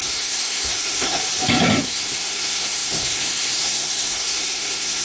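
Chuck roast searing in hot oil in an electric pressure cooker's pot on its sear setting: a steady sizzle.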